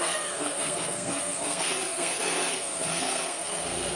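Engine of a big-turbo inline-six pickup truck running hard, with a loud high turbo whistle that wavers up and down in pitch.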